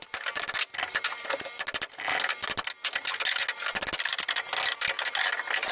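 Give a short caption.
A small sledgehammer striking a steel pry bar over and over in quick, sharp metallic knocks, driving the bar in to knock wooden T1-11 siding loose from the wall framing.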